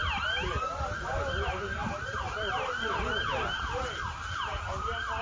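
Emergency siren in fast yelp mode, its pitch rising and falling about three times a second, from fire-rescue units responding to the boat fire.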